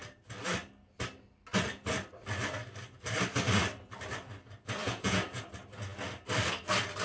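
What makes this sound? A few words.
hand saw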